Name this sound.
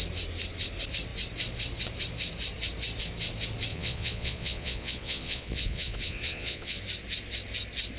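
coffee beans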